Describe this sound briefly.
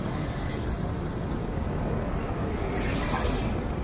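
Steady road and engine rumble of a car driving on a highway alongside heavy trucks.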